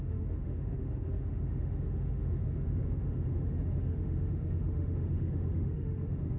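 Semi-truck's diesel engine and road noise heard from inside the cab: a steady, loud, low drone while cruising down the highway.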